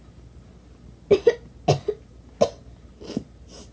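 A girl coughing: three sharp coughs about two-thirds of a second apart, then two softer ones.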